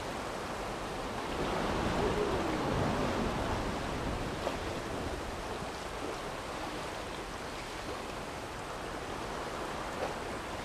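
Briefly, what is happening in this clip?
River rapids, whitewater rushing and churning around the rafts in a steady noise.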